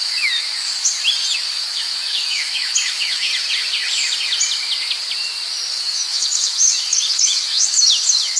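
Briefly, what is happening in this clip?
Outdoor ambience of birds chirping in quick falling notes, over a steady high-pitched drone.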